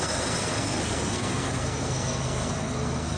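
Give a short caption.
Freight train's diesel locomotives passing close by, their engines running steadily under power.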